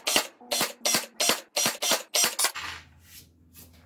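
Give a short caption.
Cordless drill and impact driver driving screws into a wooden frame.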